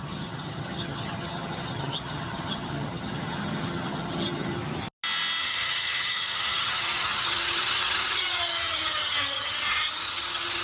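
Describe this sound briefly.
A steel blade is worked back and forth on a sharpening stone, a rough scraping rhythm.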